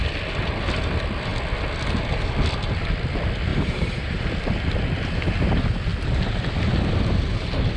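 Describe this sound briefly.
Wind buffeting the microphone of a camera on a moving road bike: a loud, uneven low rumble.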